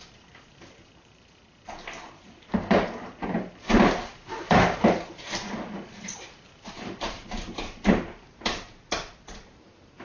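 Hands mixing and kneading slime in a bowl: a run of irregular wet squishes and smacks, with a few knocks against the bowl, starting about two seconds in and easing off near the end.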